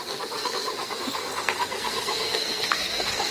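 Garden hose running steadily into a foldable dog pool as it fills, a continuous hiss of flowing water.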